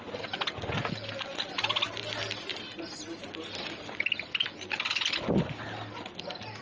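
Budgerigars chirping in short calls while pecking at fresh greens, with faint clicks and leaf rustling throughout; a single dull bump about five and a half seconds in.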